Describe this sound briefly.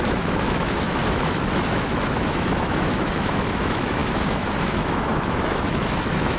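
Strong wind buffeting the microphone at sea, a steady loud rush over rough, whitecapped water.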